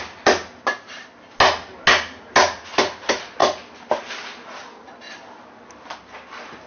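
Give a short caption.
A steel cleaver chopping cooked salted goose on a thick wooden tree-trunk chopping block.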